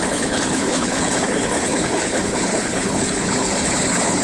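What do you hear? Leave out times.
Freight train cars rolling past, a steady, unbroken noise of steel wheels running on the rails.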